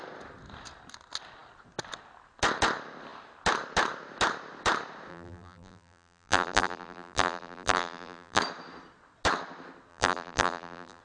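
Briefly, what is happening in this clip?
9mm handgun fired in rapid strings of several shots.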